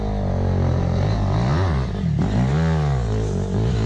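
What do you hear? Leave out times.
Honda CR250R's two-stroke single-cylinder engine, revved up and down again and again as the throttle is worked.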